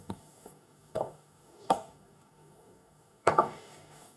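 Light taps and knocks of hands and small objects on a hard kitchen worktop while cut fondant circles are picked up, the sharpest about two seconds and three and a half seconds in.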